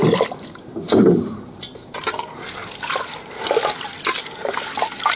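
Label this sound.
pouring water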